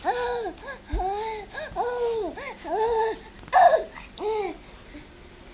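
A baby babbling in a string of about eight short, high calls, each rising and falling in pitch, the loudest just after three and a half seconds in, stopping about four and a half seconds in. There is a soft low bump about a second in.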